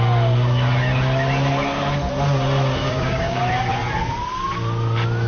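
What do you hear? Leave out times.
Fire truck siren wailing.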